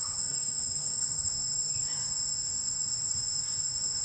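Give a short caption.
Steady, shrill insect chorus of crickets or cicadas, holding two high continuous tones without a break, over a low rumble.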